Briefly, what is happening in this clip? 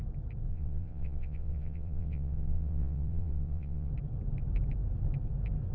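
Road noise inside a moving car's cabin: a steady low rumble of tyres and engine, with frequent light ticks and rattles from the car going over a bumpy road that needs repair.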